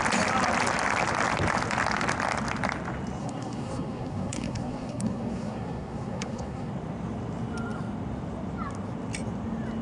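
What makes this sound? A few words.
applause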